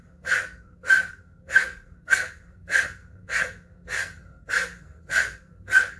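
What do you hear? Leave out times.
Breath of fire through an O-shaped mouth.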